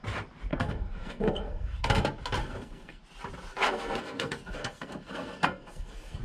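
Cut metal siding panel being handled and test-fitted into place: irregular scrapes, rattles and knocks of sheet metal.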